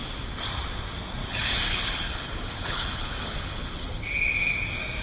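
Ice hockey rink ambience heard from behind the net, with the game far off: a steady high hiss that swells softly now and then, and a short high steady tone about four seconds in.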